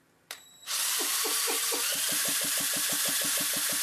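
Cordless drill spinning a Yamaha QT50's 50 cc two-stroke engine over by its crankshaft, spark plug out, starting about a second in. A rhythmic knocking speeds up, then holds at about nine a second. The engine turns freely: it is not locked up.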